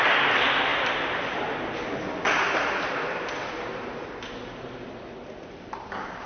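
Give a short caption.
Celluloid table tennis ball clicking off bats and table in a short rally, about half a dozen irregular hits.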